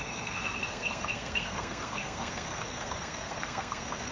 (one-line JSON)
{"title": "種瓜路50號, 埔里鎮桃米里 - Frogs and water sound", "date": "2016-07-14 00:29:00", "description": "Frogs and water sound\nZoom H2n MS+ XY", "latitude": "23.95", "longitude": "120.91", "altitude": "546", "timezone": "Asia/Taipei"}